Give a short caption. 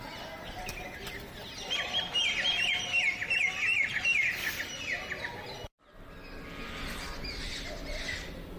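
Birds chirping and calling.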